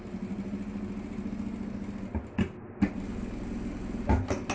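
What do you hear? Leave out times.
Electric sewing machine running steadily while topstitching alongside a zipper, a steady hum with a fast fine rattle of stitches.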